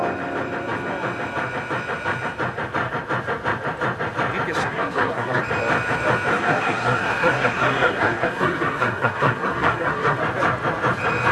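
Model steam locomotive running on a rolling-road test stand: rapid, rhythmic steam-engine chuffing with hiss and a running clatter, growing louder over the first half. A steady high whine joins about halfway through.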